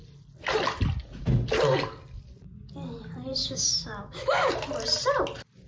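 Bath water splashing as a hand swishes a plush toy through a filled tub, two loud splashes about a second apart. In the second half a person's voice makes sounds that rise and fall in pitch without clear words.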